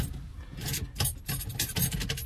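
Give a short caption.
Small metal parts clinking and rattling, with irregular clicks and taps, as the faucet's mounting brackets are fitted and tightened from under the sink.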